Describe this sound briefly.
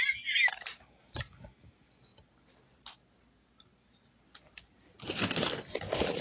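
Paper crinkling and rustling in bursts as a handmade paper blind bag and folded paper packets are handled.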